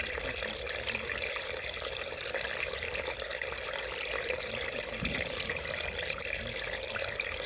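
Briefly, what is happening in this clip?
Shallow mountain stream running over rocks: a steady, even babble and trickle of water.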